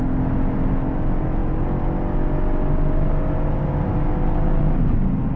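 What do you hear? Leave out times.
Aston Martin GT4 race car's V8 engine at race pace, heard from inside the car: the revs climb and drop again and again through the gears.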